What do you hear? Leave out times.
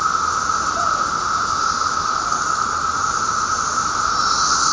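A chorus of 17-year periodical cicadas (Brood X) droning steadily at one pitch, with a fainter, higher buzzing above it that swells a few times.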